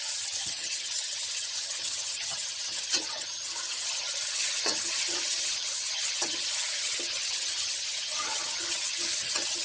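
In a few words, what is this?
frying meat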